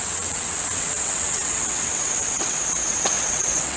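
Insects buzzing in one steady high-pitched drone that dips slightly in pitch and jumps back up near the end, with a faint click about three seconds in.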